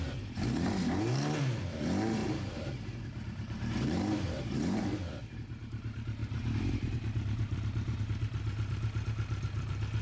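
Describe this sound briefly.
1987 Yamaha FZR1000's inline-four engine idling and being revved.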